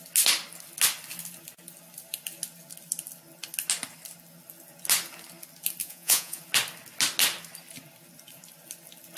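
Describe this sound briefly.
Wood fire crackling in a fireplace.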